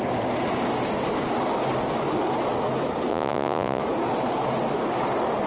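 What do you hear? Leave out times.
Container freight train hauled by a JR Freight EF200 electric locomotive passing close by without stopping: a loud, steady rumble of the wagons' wheels on the rails with clickety-clack over the rail joints.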